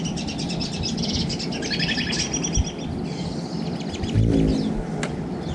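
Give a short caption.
Songbirds chirping and calling repeatedly in the background, with an occasional short whistled note. A few brief low thumps stand out as the loudest sounds.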